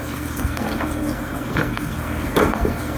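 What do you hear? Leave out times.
A door being opened and passed through.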